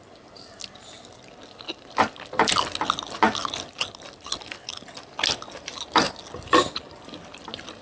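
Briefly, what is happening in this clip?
People eating rice and fish curry with their hands.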